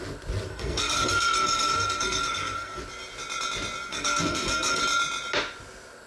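A knife sawing back and forth through a crusty loaf of bread on a wooden cutting board, a scratchy sound in two spells. It ends with a sharp knock about five seconds in as the blade goes through to the board.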